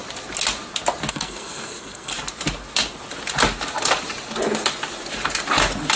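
Irregular clicks and knocks of plastic and metal as a Dell Inspiron 6400 laptop is handled on the bench: its lid shut and the machine turned over. The louder knocks come about half a second in, near the middle and near the end.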